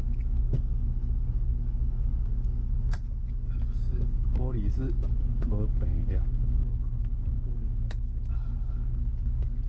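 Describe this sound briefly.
Boat's engine idling with a steady low hum, with a few sharp clicks as a suction-cup mount is handled against the windscreen.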